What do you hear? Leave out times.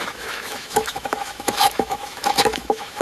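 A small kindling fire crackling and popping, with twigs and wood shavings being handled and snapped in an irregular run of clicks.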